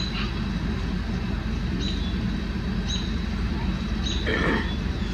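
A deck of tarot cards being handled and shuffled, with a brief rustle of cards about four and a half seconds in. Under it runs a steady low background hum, with a few short, high chirps about a second apart.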